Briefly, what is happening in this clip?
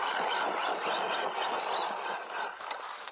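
Small brushless-motored RC truck (DF-4 BL, 3000KV motor on 2S) driving over loose dirt and gravel: the motor whine rising and falling with the throttle, mixed with the tyres scrabbling and throwing grit.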